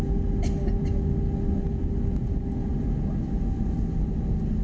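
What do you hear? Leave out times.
Airliner cabin noise on the ground just after landing.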